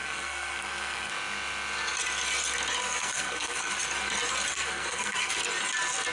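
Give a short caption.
Metal ladle stirring thick tomato ketchup in a metal pot, scraping and clinking against the pot's side.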